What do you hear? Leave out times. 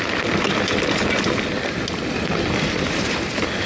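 Mountain bike riding along a dirt trail: a steady rush of tyres rolling over dirt and gravel, with frequent sharp clicks and rattles from the bike.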